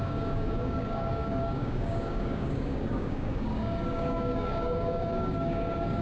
inside the media exhibition imagining media @ zkm of the center for art and media technology in karlsruhe - sounds of different mostly interactive media installations
soundmap d - topographic field recordings and social ambiences
4 June 2010, ~11:00